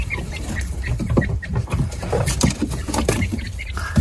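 23-day-old Japanese quail moving about on paper towels: faint scattered ticks and scratches from their feet and pecking, with a few soft bird sounds.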